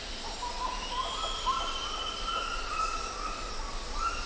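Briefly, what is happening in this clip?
Rainforest ambience: several birds calling over a steady, high insect drone.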